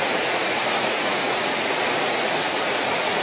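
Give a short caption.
Waterfall pouring in a wide curtain over a ledge into a stream pool: a steady, even rush of falling water.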